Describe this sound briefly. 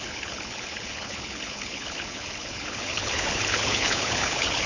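Water from a man-made rock waterfall running and trickling down stacked stones into a small pool, a steady rushing splash.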